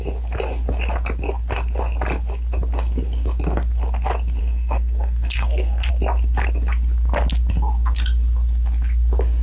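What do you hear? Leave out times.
A person chewing and biting mouthfuls of pizza close to the microphone, with a dense run of small, irregular wet clicks and crackles. A steady low hum runs underneath.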